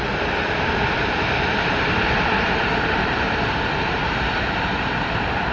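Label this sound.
train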